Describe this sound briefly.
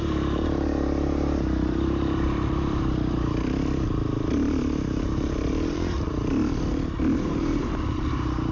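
Dirt bike engine running loud as the bike rides a dirt trail.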